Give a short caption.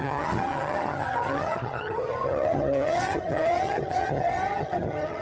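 A car engine revving up and down again and again, with its tyres skidding.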